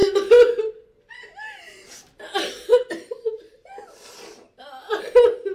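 A woman sobbing in loud, broken bursts, with breaths between.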